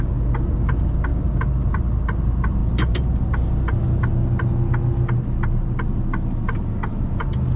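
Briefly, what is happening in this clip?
Mercedes Actros truck's diesel engine and road noise heard from inside the cab while driving, a steady low rumble.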